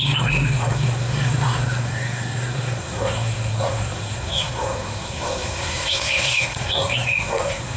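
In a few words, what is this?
bird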